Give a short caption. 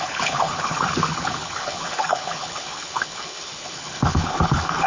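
Kayak paddles dipping and water dripping and lapping around the hulls, with light scattered clicks.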